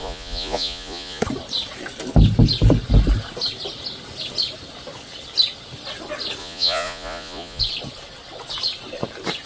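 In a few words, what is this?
bird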